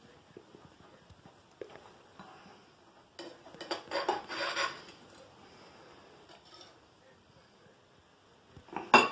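A knife knocking and scraping against a china plate as a cake is cut and slices are lifted onto a plate. There are a few light clicks at first, a busier run of scraping and knocking about three and a half seconds in, and one sharper ringing clink near the end.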